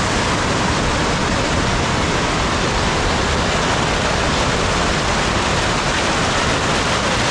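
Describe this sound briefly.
Waterfall rushing.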